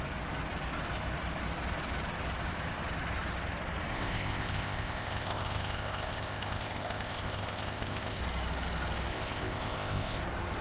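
Passenger train of KAI Ekonomi-class coaches rolling past on the track: a steady rumble of wheels on rails.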